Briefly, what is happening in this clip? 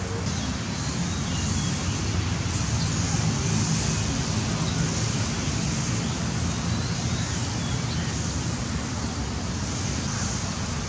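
Steady outdoor background rumble, like distant traffic.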